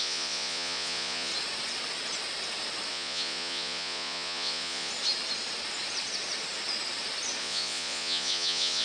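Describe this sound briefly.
Waterfall rushing with a steady hiss.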